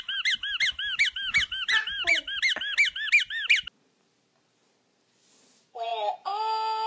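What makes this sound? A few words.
squeaky toy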